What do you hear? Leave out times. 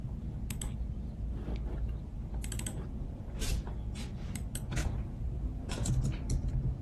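Computer keyboard typing and clicks: irregular, scattered keystrokes over a low steady background hum.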